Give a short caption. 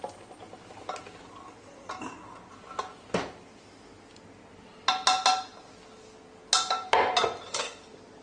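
Metal utensils clinking and knocking against cooking pots as mashed dal is poured into the curry: a scatter of short, sharp, ringing clinks.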